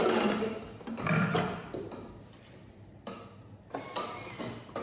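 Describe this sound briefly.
Kitchen clatter: a Thermomix's stainless mixing bowl being set into its base and the lid put on, with a wooden spoon stirring in a steel pot. Several separate knocks, some ringing briefly.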